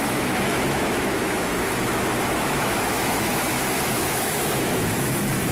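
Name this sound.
pit bike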